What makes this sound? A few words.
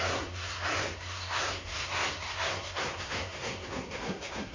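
scrub brush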